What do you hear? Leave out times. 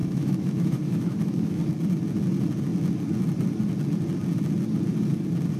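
Steady low rumble of engine and airflow noise in the cabin of a Boeing 777-200 climbing after takeoff.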